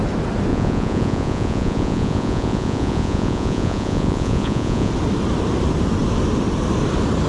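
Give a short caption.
Ocean surf breaking and washing over shoreline rocks, a steady loud rush, with wind buffeting the microphone.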